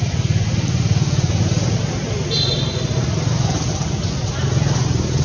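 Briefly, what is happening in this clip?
A steady low engine rumble runs throughout.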